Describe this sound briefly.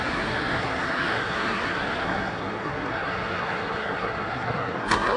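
Steady rush of airflow over the onboard camera of a radio-controlled model plane gliding in to land.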